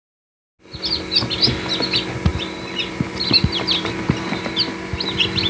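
A brood of newly hatched chicks peeping: many short, high chirps in quick succession, starting about half a second in over a steady low hum.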